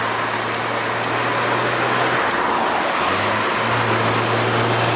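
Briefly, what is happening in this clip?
Tractors driving past one after another, diesel engines running with tyre noise on the road.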